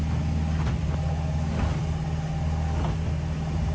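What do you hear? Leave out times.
Boat engine droning steadily at cruising speed, heard from inside the enclosed cabin, with the rush of water along the hull. Now and then a short thud as the hull slams into the chop.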